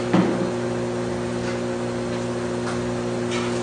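Steady electrical hum made of several low steady tones, with one short knock about a third of a second in.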